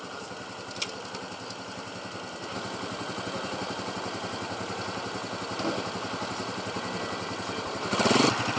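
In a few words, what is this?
motorcycle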